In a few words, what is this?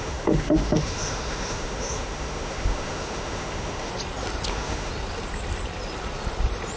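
tableware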